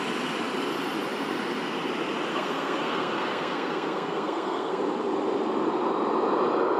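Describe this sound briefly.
A Boeing 747-436's four Rolls-Royce RB211-524G turbofan engines at takeoff thrust.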